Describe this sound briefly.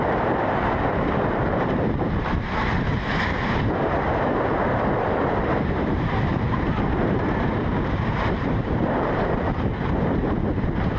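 Joris en de Draak wooden roller coaster train running over the track at speed: a steady, loud rattle and rumble of the wheels on the wooden track, with wind buffeting the microphone.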